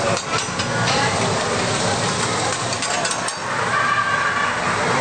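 Food sizzling on a teppanyaki steel griddle while metal spatulas scrape across the plate and clack against it, with a few sharp clacks about half a second in.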